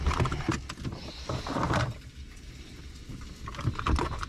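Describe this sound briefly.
Several sharp knocks and clattering thumps inside a truck cab, over a low steady hum.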